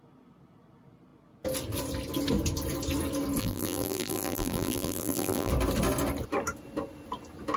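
Water running from a tap into a sink, turned on suddenly about one and a half seconds in and shut off about five seconds later, followed by a few light clicks and knocks.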